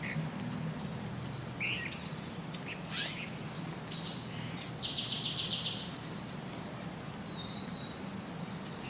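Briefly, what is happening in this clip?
Birdsong: sharp high chirps and short buzzy trills.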